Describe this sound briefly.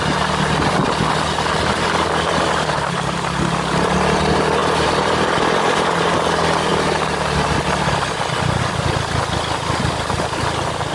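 An engine running steadily with a low hum, under a steady rushing hiss.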